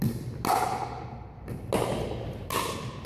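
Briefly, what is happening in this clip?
Pickleball rally.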